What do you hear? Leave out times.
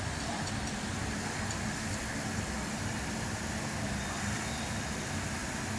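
Steady low mechanical rumble with a constant hum from the fairground ride's machinery.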